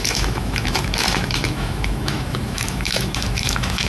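Thin clear plastic bag crinkling in the hands as it is cut open with scissors, in irregular short crackles.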